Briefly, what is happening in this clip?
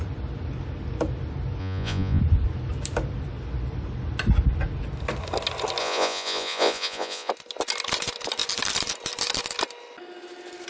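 Handling and clattering of a reef light's metal housing and LED panel.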